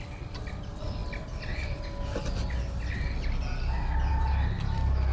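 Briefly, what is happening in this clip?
Chickens clucking.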